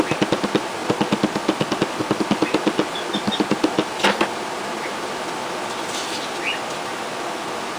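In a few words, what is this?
ink pad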